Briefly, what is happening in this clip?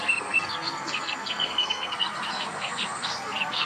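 Birds chirping in a dense, continuous background chorus of short, high notes, some in quick runs, with thin, steady, very high whistles.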